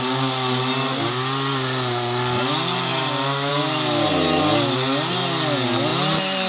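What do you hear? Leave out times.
Two large two-stroke chainsaws running at once, ripping lengthwise along a felled red mahogany log. The engine pitch keeps rising and dipping as the chains bite into and ease out of the wood.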